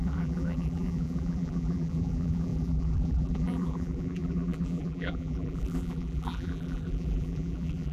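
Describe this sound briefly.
Car road noise heard from inside the cabin: a steady low rumble of tyres and engine with a constant hum while the car drives along.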